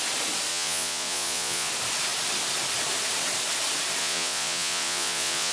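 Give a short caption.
Waterfall pouring onto rocks and splashing into a pool below, a steady, even hissing rush of water.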